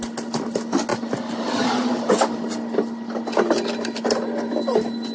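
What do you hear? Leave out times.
Sped-up workshop sound.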